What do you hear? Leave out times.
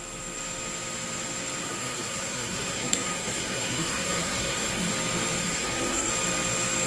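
Laser cutter running as it cuts bellows fabric.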